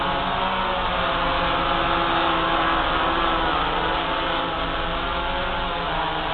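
DJI F550 hexacopter's motors and propellers humming in flight: several steady tones that drift slightly up and down in pitch as the six rotors change speed.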